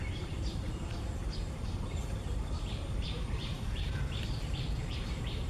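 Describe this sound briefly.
Small birds chirping in short high notes.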